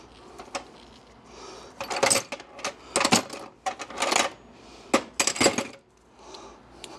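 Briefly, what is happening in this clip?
Metal hand tools clinking and clanking in irregular clusters of sharp knocks, as wrenches and sockets are worked on tight bellhousing bolts.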